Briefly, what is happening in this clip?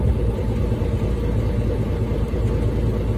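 Boat engine running steadily at a low, even drone, with a few faint ticks.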